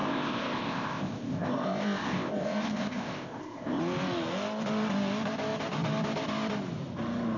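Twin-turbocharged 5.3-litre LS V8 in a rock-bouncer buggy screaming at high revs under hard throttle on a steep climb, its pitch rising and falling over and over as the throttle is worked, with a brief drop-off every couple of seconds, over a steady rushing hiss.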